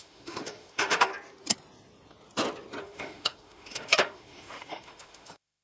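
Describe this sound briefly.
Pieces of firewood knocking and clattering against each other as they are laid around the edge of a campfire: a run of irregular knocks, several of them sharp and loud.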